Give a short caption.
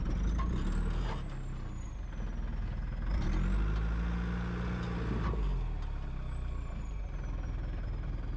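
Off-road jeep's engine labouring and revving up and down as it crawls over rough ground, with a high whine that rises and falls with the revs.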